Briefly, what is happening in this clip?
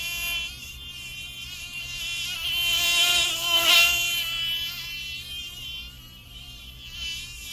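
A flying insect buzzing with a thin, wavering drone.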